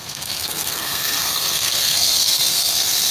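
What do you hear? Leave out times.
Ghee and oil sizzling in a steel kadai as whole spices fry.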